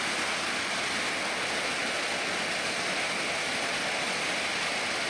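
A C-17 Globemaster III's four turbofan engines running on the runway after landing, a loud, steady jet rush.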